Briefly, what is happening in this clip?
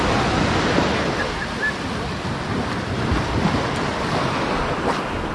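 Small ocean waves breaking and washing up a sandy beach in a steady surf wash, with wind rumbling on the microphone.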